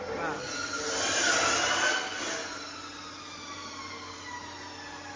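Electric chop saw cutting through a wooden plank, loudest from about a half to two seconds in, then its blade spinning down with a slowly falling whine.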